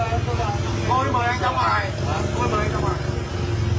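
A motor vehicle's engine running with a steady low hum. People's raised voices over it in the first few seconds.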